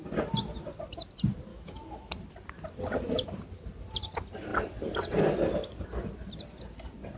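Young feral chickens clucking, with many short, high calls, as they peck food from an open hand. The louder clucks come in bursts about a second, three, four and five seconds in.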